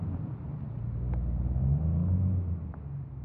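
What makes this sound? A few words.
rumble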